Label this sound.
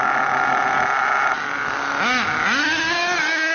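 RC truck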